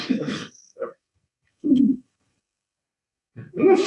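A person's voice making sounds without words, in short separate bursts: a longer stretch at the start, single bursts about one and two seconds in, and a louder one near the end that runs into laughter.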